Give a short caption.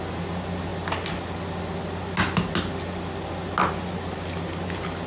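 A few sharp clicks and knocks of kitchen utensils being handled at the counter.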